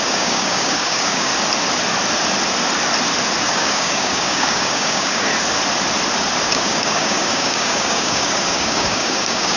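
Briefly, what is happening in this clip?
Steady, even hiss of background noise.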